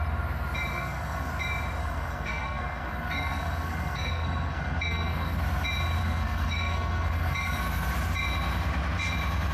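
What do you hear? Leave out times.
Metrolink diesel locomotive pulling a commuter train away from the station, its engine drone growing louder as it approaches and passes.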